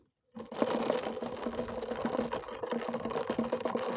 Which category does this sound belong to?
Soundscapes > Indoors